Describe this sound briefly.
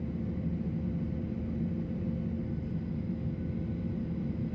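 Jet airliner cabin noise in flight, heard at a window seat: the steady drone of the engines and rushing air, with a few constant hums running through it.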